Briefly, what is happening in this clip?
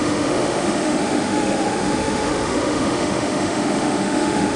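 Small water turbine and its belt-driven electric generator running steadily: a constant rushing hum with several steady whining tones on top.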